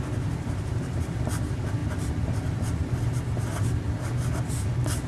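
Sharpie pen writing on paper: faint, irregular short strokes of the tip across the page.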